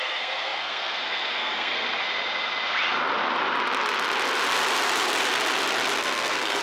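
F-15E Strike Eagle's twin jet engines at high power on the takeoff roll, a steady whine; about three seconds in the sound turns louder and rougher as the afterburners light.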